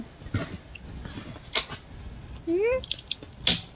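Two sharp clicks, about two seconds apart, with a short rising voice sound between them.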